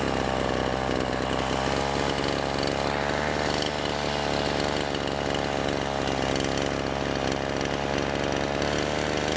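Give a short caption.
Petrol two-stroke chainsaw, freshly started, idling steadily.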